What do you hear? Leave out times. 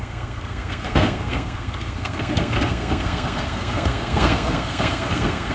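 Heavy diesel machinery engine running steadily.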